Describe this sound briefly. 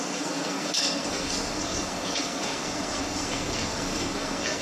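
Clinks of a metal utensil against frying pans and a ceramic plate while patties sizzle in the pans, over a steady low hum.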